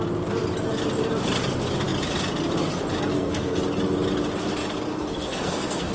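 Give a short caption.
Cummins Westport ISL-G natural-gas engine and drivetrain of a New Flyer XN40 transit bus, heard from the rear of the passenger cabin, running under way with a steady drone over road rumble.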